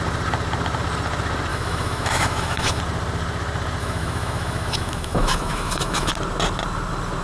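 Low, steady hum of an idling vehicle engine, with a few sharp clicks; the hum changes to a deeper drone about five seconds in.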